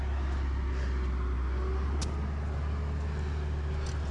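Excavator's diesel engine running steadily with a deep, even hum. A single faint click is heard about two seconds in.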